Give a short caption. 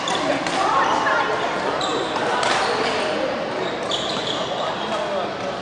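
Badminton rackets hitting a shuttlecock during doubles rallies: sharp clicks at irregular intervals, echoing in a large indoor hall, over a steady background of voices.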